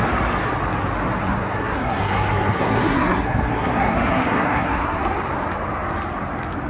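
Road traffic: cars passing on a city street, tyre and engine noise swelling about three and a half seconds in and easing off toward the end.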